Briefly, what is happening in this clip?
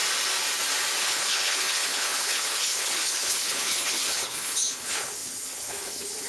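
Small domestic air plasma cutter with a PT31 torch cutting a circle through steel sheet.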